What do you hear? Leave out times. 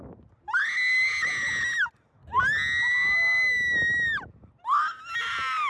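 Riders on a slingshot thrill ride screaming in terror, a long run of drawn-out, high-pitched screams one after another, broken by a few brief rushes of noise as the capsule is flung through the air.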